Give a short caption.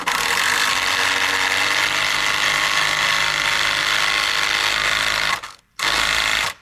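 Cordless drill driving a screw into a scrap timber.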